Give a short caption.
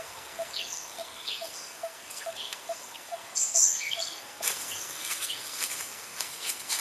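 Forest ambience of birds chirping, with short high calls scattered throughout.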